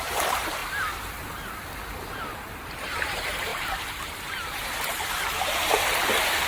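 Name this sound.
ocean waves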